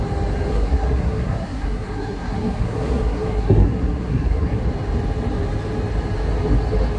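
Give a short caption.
Rumble of wheels on rail inside a Siemens Class 700 electric multiple unit at about 65 mph and gaining speed.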